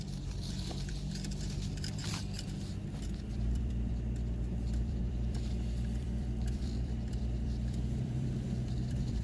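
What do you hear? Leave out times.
A car engine runs steadily while driving.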